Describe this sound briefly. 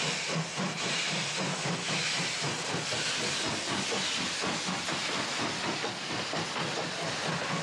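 Ty3-2 steam locomotive starting a freight train: a steady hiss of steam.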